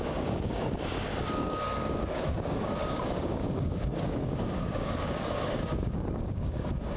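Heavy earthmoving equipment (excavator, dump trucks and a bulldozer) running steadily, with a steady-pitched backup alarm beeping on and off a few times.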